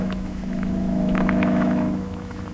rusty gate to faro road, wind SW 12 km/h, ZOOM F!, XYH-6 cap
One of the countless cattle fence gates. Two wings, Heavy, rusty, noisy.
Provincia de Tierra del Fuego, Región de Magallanes y de la Antártica Chilena, Chile